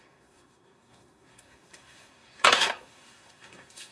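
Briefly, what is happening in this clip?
Small metal clicks and rubbing as a tap and its handle are worked at a steel bench vise, over a steady low hum.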